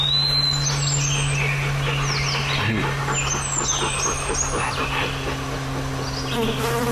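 Birds singing outdoors: a busy run of high chirps and quick whistling glides, with a steady low hum underneath.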